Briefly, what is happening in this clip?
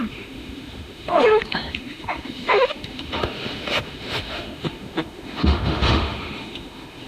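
Infant making short squeaky coos and grunts, several small sounds that slide up and down in pitch.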